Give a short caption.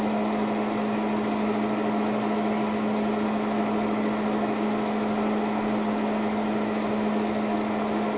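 Steady machine hum, holding one strong low drone with fainter steady tones above it, unchanging in pitch and level throughout.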